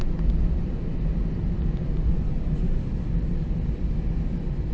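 Steady jet engine and airflow rumble inside the cabin of an Airbus A320 climbing after take-off, heard from a window seat beside the engine.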